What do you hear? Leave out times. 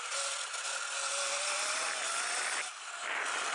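Sur-Ron Light Bee electric dirt bike with a KO Moto Factory Spec motor and controller, its motor whining under way on a dirt trail over a rushing noise.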